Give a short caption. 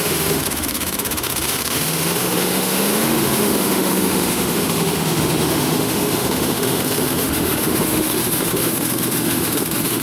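A slingshot dragster's V8, with open injector stacks and short open exhaust pipes, running loud.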